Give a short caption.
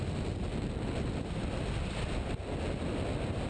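Steady wind rush on the microphone of a camera mounted on a hang glider in flight, the airflow over the mic at flying speed.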